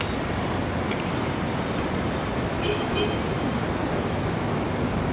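Steady outdoor background noise, an even hiss and rumble with no clear single source, and a faint brief high tone about three seconds in.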